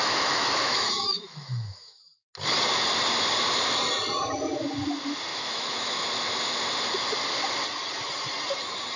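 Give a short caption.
Khind blender motor running with no jug fitted, switched on with its selector knob.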